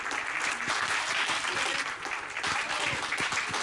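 Audience and panel applauding, a dense patter of hand claps that thins out toward the end.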